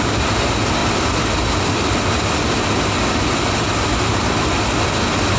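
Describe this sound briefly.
Steady, unbroken rushing of a river's whitewater standing wave at high flow, loud and unchanging throughout.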